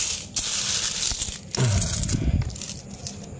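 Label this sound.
coins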